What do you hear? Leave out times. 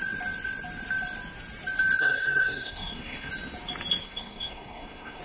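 Metal bells on grazing goats clinking on and off as the animals move and feed, in short ringing strokes.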